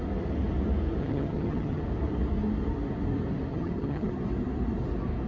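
Alstom Citadis Spirit light rail train of Ottawa's O-Train Confederation Line rolling into an underground station, a steady low rumble of wheels and running gear as its cars pass along the platform.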